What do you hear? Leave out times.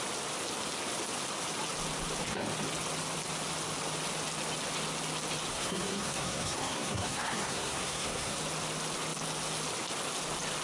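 Hot oil sizzling steadily as wheat bondas deep-fry in a pan, with a few sharp clicks now and then.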